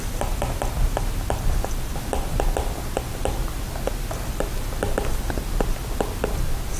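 Stylus tip ticking on a tablet's glass screen during handwriting: faint, irregular clicks, several a second, over a faint low hum.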